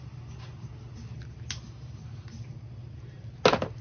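Wires and small plastic connectors of a LiPo pack's balance leads being handled: a few light clicks, then a louder snap about three and a half seconds in, over a steady low hum.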